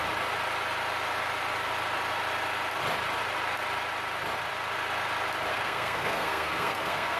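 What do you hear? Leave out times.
Multipro GG 3900 portable generator's engine running steadily.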